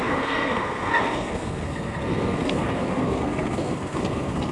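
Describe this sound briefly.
Boeing 747-400's four Pratt & Whitney PW4056 turbofans at takeoff thrust as the jet lifts off and climbs away.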